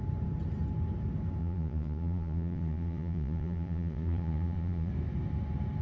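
Cabin noise of a Boeing 787-9 climbing after take-off: the steady rumble of its Rolls-Royce Trent 1000 engines at climb power and the rush of air, heard from a seat by the wing, with a thin steady whine over it.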